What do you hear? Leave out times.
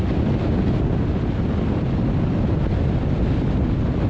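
Steady road and wind noise of a vehicle driving on a highway: an even, low rumble of tyres and rushing air, unchanging throughout.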